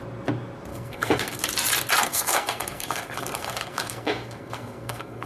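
Hockey trading cards being flicked through one behind another in the hands, a quick run of soft snaps and rustles that dies down near the end, mixed with the crinkle of the pack's foil wrapper.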